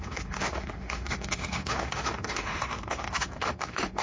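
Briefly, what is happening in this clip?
Clear plastic blister packaging being handled and cut open with a small hobby knife.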